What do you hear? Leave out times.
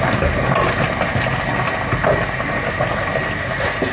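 Pot of carrots, potato and meat bubbling at the boil on a gas burner. A wooden spoon stirs it.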